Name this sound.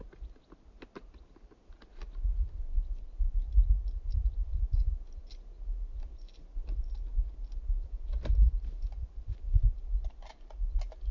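handling noise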